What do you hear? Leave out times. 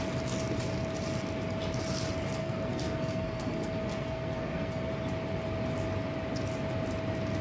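Steady background hum with one constant pitched tone. Over it come faint rustles and clicks of fingers picking food off aluminium foil.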